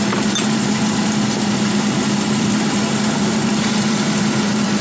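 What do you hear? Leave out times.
Steak sizzling in oil in a frying pan, steady throughout over a constant low hum.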